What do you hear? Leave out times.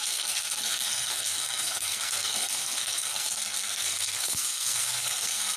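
Cumin, mustard seeds and curry leaves crackling and spluttering in hot oil in a nonstick kadhai.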